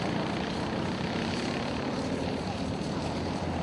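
Racing go-kart engines buzzing steadily as karts run through the circuit.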